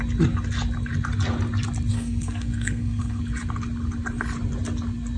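Small dog chewing food picked off the carpet: faint, irregular clicks and crunches of its teeth, over a steady low hum.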